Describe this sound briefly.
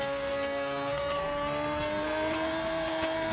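Honda CBR1000RR (SC57) inline-four engine at racing revs, recorded on the bike.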